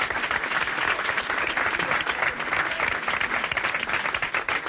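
Audience applauding, a dense, steady clapping from many hands.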